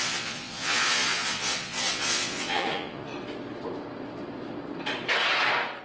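Bursts of scraping and sliding as heavy timber blocking and metal are shifted across floor plates, with three main scrapes about a half, one and a half and four and a half seconds in, the first the loudest.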